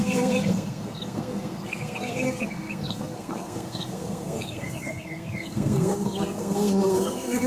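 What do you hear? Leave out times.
Honeybees buzzing at a hive entrance. The buzz swells loudly several times as bees fly close past.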